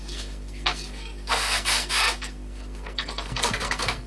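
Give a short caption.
Hand rubbing and scraping strokes against the wooden fuselage of a model jet, in two spells.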